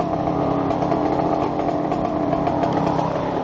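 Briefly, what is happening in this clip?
Enduro motorcycle engine revving up and down as the rider accelerates and backs off over rough trail, heard from a helmet camera over a constant rush of noise.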